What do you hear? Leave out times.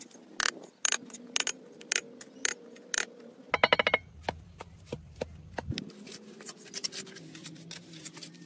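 Steel hand trowel scraping, patting and tapping wet cement mortar onto brickwork.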